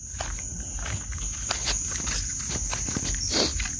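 Footsteps on a woodland trail, irregular scuffs and crunches, over the steady high chirring of crickets.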